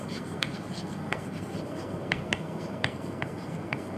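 Chalk writing on a blackboard: short, sharp, irregular taps and scratches as the letters are formed, over a steady low room hum.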